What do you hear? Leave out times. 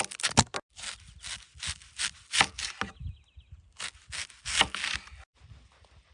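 Close-up food-prep sounds: chopped pickles tipped into a wooden bowl.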